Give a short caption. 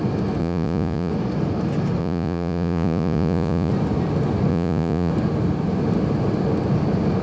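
Airbus A380 cabin noise on the approach: a steady low rush of engines and airflow heard from a seat over the wing.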